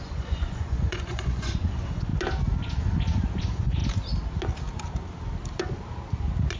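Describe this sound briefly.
Metal spoon clinking against a plate and the rim of an aluminium cooking pot as seasonings are scooped and tipped in: about five sharp, separate clinks over a steady low rumble.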